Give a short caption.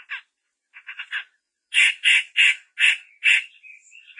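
Laughingthrush (poksay) calling.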